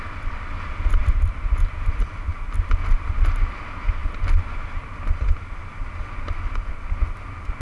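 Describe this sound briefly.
Wind buffeting the microphone of a handlebar-mounted camera on a hardtail mountain bike descending a gravel road at speed, with the steady hiss of the tyres rolling over gravel and scattered small clicks and rattles from stones and the bike.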